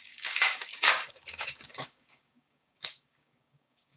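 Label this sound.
trading cards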